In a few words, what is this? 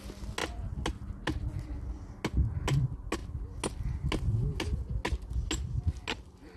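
wood striking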